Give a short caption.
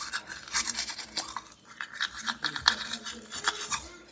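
Manual toothbrush scrubbing teeth through a mouthful of toothpaste foam, in quick back-and-forth strokes that come in runs with short pauses between them.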